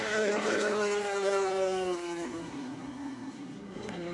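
Engine of a model Pitts S-2C Special aerobatic biplane flying past overhead. Its steady drone drops in pitch about two seconds in as the plane passes, fades a little, then swells again near the end.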